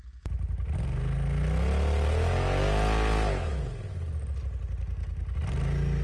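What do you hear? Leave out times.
Polaris RZR Pro side-by-side UTV revving hard in repeated bursts, its engine pitch climbing and dropping each time, as it spins in deep snow trying to climb out of a ditch where it is stuck.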